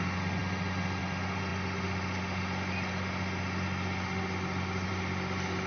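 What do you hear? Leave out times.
Diesel engines of a Sany excavator and a concrete mixer truck running at a concrete pour.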